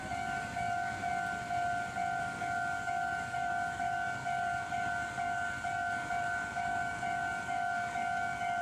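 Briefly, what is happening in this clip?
Japanese railway level-crossing alarm bell ringing with the barriers down, warning that a train is coming.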